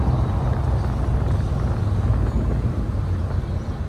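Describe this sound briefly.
A vehicle driving, a steady low engine and road rumble with wind buffeting the microphone.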